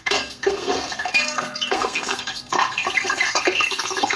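Metal slotted spatula scraping and clinking against a steel pot, with a brief metallic ring about one and a half seconds in, while ghee melts and sizzles in the heating pot.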